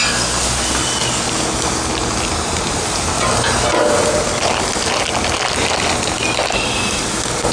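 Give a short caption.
Marinated chicken drumsticks sizzling on the hot grates of a gas grill, a steady hiss with scattered sharp clicks and crackles.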